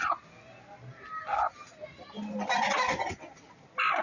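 Chickens clucking: a few short calls, separated by pauses.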